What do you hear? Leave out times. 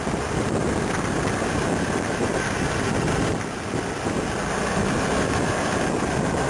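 Riding a scooter at speed: steady wind rush over the microphone mixed with the scooter's engine running.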